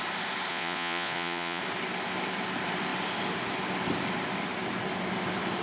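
A steady engine drone with an even hiss over it, unchanging throughout.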